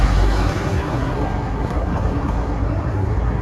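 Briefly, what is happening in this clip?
City traffic noise: a steady rumble of cars and engines.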